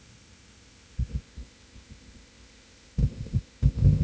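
Soft, dull thumps and knocks of a plastic set square being handled and laid down on a drawing sheet taped to a wooden desk: a couple of light bumps about a second in, then a quick cluster of louder knocks near the end, over a faint steady hum.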